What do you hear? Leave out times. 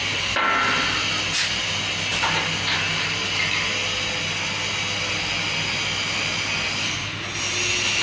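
A few sharp metallic knocks and clinks as steel parts on the frame of a hexagonal wire netting machine are handled by hand.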